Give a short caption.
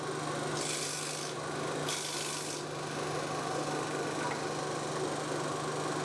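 A few light wooden clicks and taps as finger-jointed box sides are pushed together.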